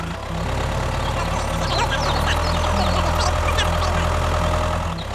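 Tractor engine running steadily, a low rumble that shifts slightly just under half a second in and again near the end.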